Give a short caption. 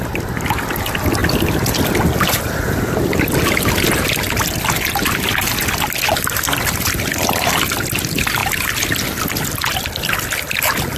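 Water lapping and splashing around a mesh eel trap as it is handled in the shallows. Many small, sharp splashes and drips are scattered throughout.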